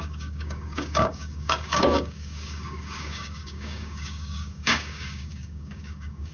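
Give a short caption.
Irregular metal clinks, scrapes and knocks of a screwdriver and parts being handled as the valve cover comes off an air-cooled VW flat-four's cylinder head, over a steady low hum.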